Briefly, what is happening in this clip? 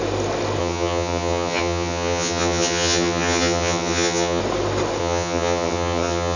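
Aquarium filter or pump running with a steady low hum and faint watery hiss.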